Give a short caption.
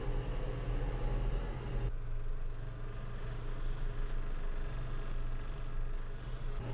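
John Deere 5085M tractor's four-cylinder diesel engine running steadily, heard from inside the cab as the tractor drives, its note and loudness shifting a few times.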